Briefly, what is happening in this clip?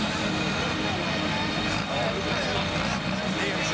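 Steyr 8170 Turbo tractor's turbo diesel engine running hard at steady high revs, pulling a 5.5-tonne sled.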